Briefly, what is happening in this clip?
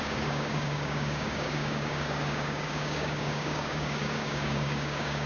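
Motorboat's engine running steadily with a constant low hum, under an even rushing noise of water and wind.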